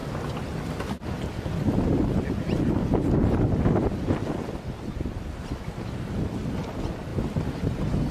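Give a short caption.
Wind buffeting the microphone, rising and falling in gusts, over water splashing and sloshing as buckets of water are tipped into a small open boat to swamp it.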